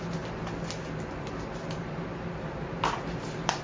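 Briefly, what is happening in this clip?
Scissors snipping and cutting through packing tape on a cardboard record mailer: scattered small clicks and snips, a few louder than the rest, over a steady low hum.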